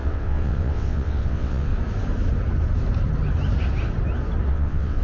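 Steady low rumble of city traffic, with a few short bird chirps about three and a half seconds in.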